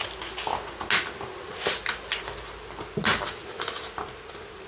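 Fingers handling small paper cut-outs on a card: a few faint paper taps and clicks, the clearest about a second in and again about three seconds in, otherwise near silence.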